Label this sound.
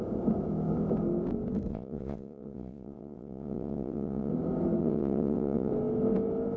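car engine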